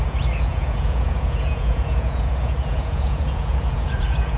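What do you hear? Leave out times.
Steady low rumble throughout.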